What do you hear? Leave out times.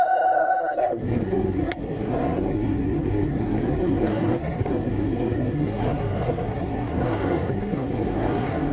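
Small motorcycle engine running at a steady cruising speed, with wind rushing past.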